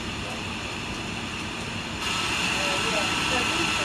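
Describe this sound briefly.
Hamilton T1 ventilator blowing gas through its breathing circuit and flow sensor during the flow sensor calibration manoeuvre.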